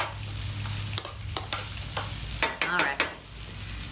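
Chopped peppers sizzling in oil in a frying pan while metal tongs stir them, with sharp clicks and scrapes of the tongs against the pan. A steady low hum runs underneath.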